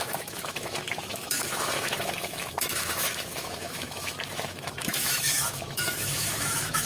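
A metal spatula stirring a steel kadai of boiling spinach gravy, with a steady bubbling wash and a few sharp clinks of metal on the pan.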